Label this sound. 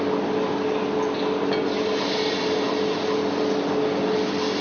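batter sizzling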